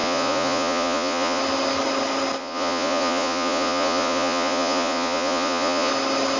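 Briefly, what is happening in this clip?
Steady hum with hiss, holding a few fixed tones, with a few faint light clicks of small metal parts being handled.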